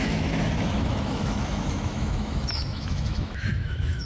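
A car driving by on the street, its engine and tyre noise strongest in the first second or so and then fading, over low wind rumble on the microphone. A brief click near the middle.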